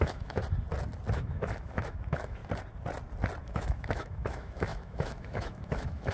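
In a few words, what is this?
footsteps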